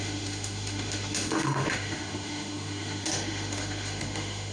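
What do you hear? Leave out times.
Sewing machine running steadily, stitching a seam in a slippery dress fabric, with a few sharp clicks and knocks.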